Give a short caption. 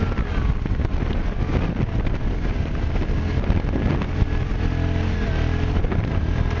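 ATV engine running as it is ridden over a rough grass track, its pitch rising and falling with the throttle.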